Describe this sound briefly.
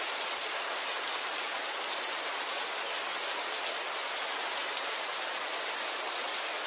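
Steady rain falling, an even hiss of many fine drops with no let-up and little low rumble.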